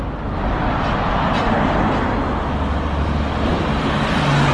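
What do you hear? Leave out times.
Road traffic on a town street.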